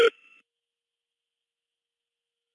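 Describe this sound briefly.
Telephone ringing tone on a recorded phone line.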